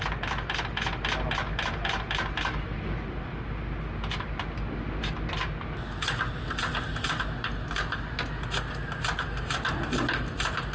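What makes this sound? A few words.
machinery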